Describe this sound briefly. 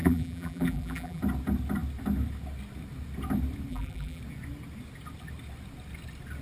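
Sound aboard a Beneteau sailing yacht under way: water moving along the hull under a steady low rush.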